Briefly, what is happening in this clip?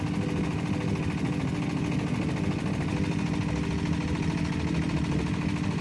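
A small engine running steadily at an even speed.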